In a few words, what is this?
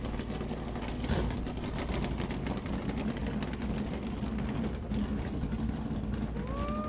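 engine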